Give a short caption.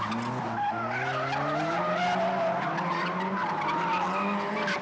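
Drift cars, among them a Toyota AE86 and a Nissan Skyline R34, sliding through street corners: engines revving up and down over and over while the tyres squeal.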